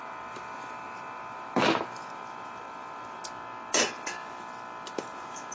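Two sharp knocks about two seconds apart, then a couple of light clicks, as a screwdriver and small metal carburetor parts are set down on a plastic table and handled over a metal drain pan. A steady buzz runs underneath.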